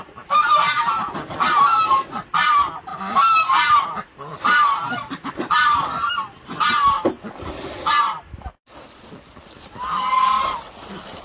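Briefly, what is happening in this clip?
Farm waterfowl calling.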